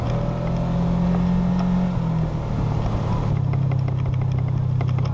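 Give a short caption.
Side-by-side UTV engine running under way, its pitch dropping and picking up again several times as the throttle is eased off and reapplied. A few sharp knocks and rattles come through over the engine.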